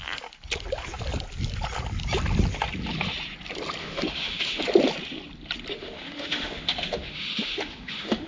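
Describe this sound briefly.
Irregular rustling, scuffing and knocking of an angler moving about with rod and line in flip-flops on sand, with light splashing from a small hooked fish at the water's edge.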